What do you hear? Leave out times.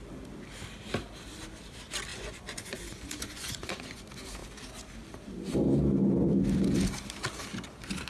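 Paper and cardboard being handled: the crinkle and rustle of a paper shopping bag, a folded paper envelope and a cardboard gift box.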